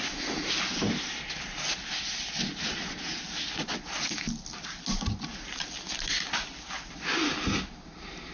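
A rag wiping and rubbing grease off a driveshaft CV joint, with handling noises. Three sharp clicks come in the middle, and a short swish comes just before the end.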